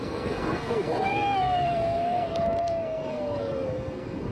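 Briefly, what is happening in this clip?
Riders whooping on a spinning chair-swing ride.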